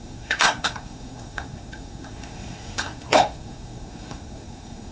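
Mechanical clicks from a 35mm film SLR camera body being handled: a quick cluster of clicks about half a second in, a few faint ticks, then two sharp clicks about a third of a second apart just after three seconds, the second the loudest.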